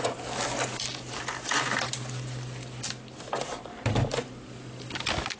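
Light clicks and rustles of fabric and parts being handled at a sewing machine just after a seam is finished, over a low steady hum that stops about three and a half seconds in, followed by a heavier thump.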